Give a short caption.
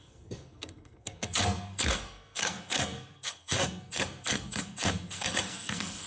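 Milwaukee cordless impact driver hammering in a series of short bursts.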